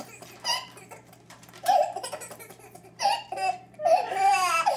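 A baby laughing in several short, high-pitched bursts, the longest about four seconds in.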